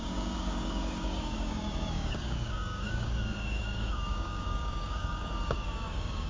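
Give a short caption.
Cordless drill driving a Ring Cut windshield-removal winder, reeling in the cutting wire as it saws the old windshield free.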